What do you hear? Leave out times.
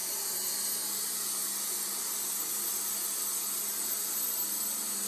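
Jewellery bench polishing motor running steadily with a high whine while amber is polished on its spinning wheel.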